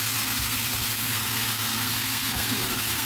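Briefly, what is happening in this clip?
Thinly sliced beef with garlic and ginger sizzling steadily in oil in a nonstick frying pan as it is stirred with a spatula, with a few light taps.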